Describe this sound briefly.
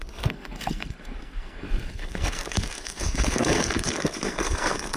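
Footsteps crunching through forest undergrowth, with dry twigs and branches crackling and snapping and brush rustling against the walker.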